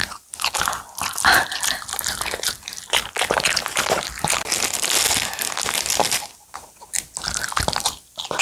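A Maltese dog chewing and crunching bites of a kimchi cabbage and meat wrap taken from the hand, with quick irregular crunches and clicks of its bites.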